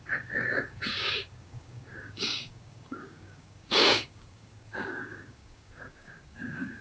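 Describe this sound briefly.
A man crying quietly: a string of short, uneven sniffs and gasping breaths.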